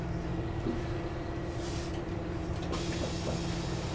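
Scania K320UB city bus's nine-litre five-cylinder diesel engine and ZF Ecomat automatic gearbox running under way, heard from inside the passenger cabin. It is a steady drone that holds one pitch throughout.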